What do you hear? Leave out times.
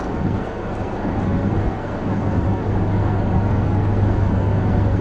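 Steady low hum of an idling car engine.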